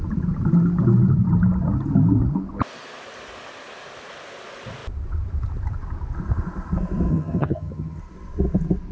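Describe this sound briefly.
Muffled underwater rumbling and bubbling from a diver's exhaled air, heard through an underwater camera.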